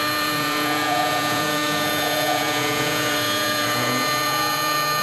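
6090 CNC router spindle running at speed, a steady whine with many high tones, as a small end mill cuts a relief into a metal coin blank. Lower tones shift as the cutter travels across the coin.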